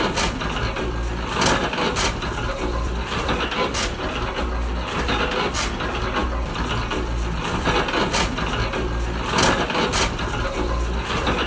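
Letterpress printing press running, a steady mechanical clatter with clicks, repeating about every two seconds.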